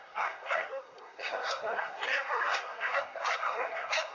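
Dogs barking rapidly and repeatedly, about ten barks at two to three a second, varying in pitch.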